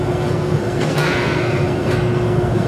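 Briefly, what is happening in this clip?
Steady hum and low rumble inside a stopped Toyohashi Railway 780-type tram.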